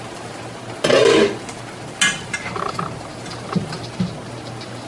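Metal cookware clattering as a pan lid is fetched: one loud clatter about a second in, then a sharp clack and a few light taps.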